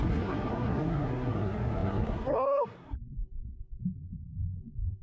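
Shallow surf washing over a rocky shore, with wind on the microphone. About two seconds in comes a brief, loud warbling gurgle as the action camera plunges underwater. After that there is only a muffled, low underwater rumble.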